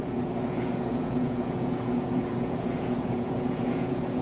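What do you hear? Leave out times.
Electric hair clippers running with a steady buzz as a haircut is trimmed.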